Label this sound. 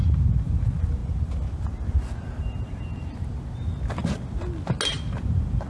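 baseball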